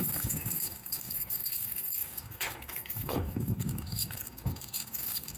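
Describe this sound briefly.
Keys jangling in the hand of a person walking.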